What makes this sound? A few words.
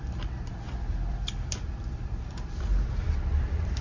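cat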